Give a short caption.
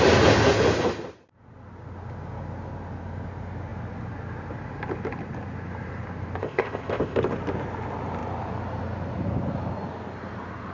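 Diesel locomotive in Amtrak paint passing close at the head of a freight train.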